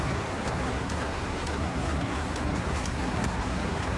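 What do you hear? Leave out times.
Swimmers splashing through freestyle strokes in a pool: a steady wash of water noise scattered with many small, sharp splashes.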